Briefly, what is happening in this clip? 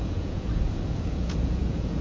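Steady low rumble of a jet airliner's engines and rushing air, heard inside the passenger cabin during the descent to land.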